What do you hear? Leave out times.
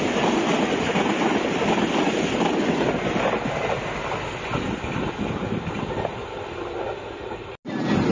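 Pakistan Railways passenger train passing at speed on the adjacent track, a loud steady rush of wheels clattering over the rails.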